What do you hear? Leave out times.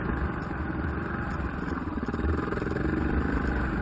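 KTM 690 enduro motorcycle's single-cylinder four-stroke engine running under way on a dirt trail, its pitch rising and falling continually.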